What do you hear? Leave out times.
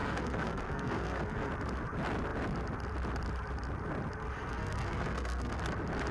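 Wind buffeting the microphone of an action camera on a racing bicycle at race speed: a loud, steady rush with a deep rumble, mixed with road noise.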